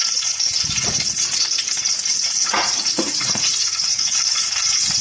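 Oil heating in an aluminium kadai, sizzling with a steady high hiss as it comes up to temperature for tempering. A single sharp click about halfway through.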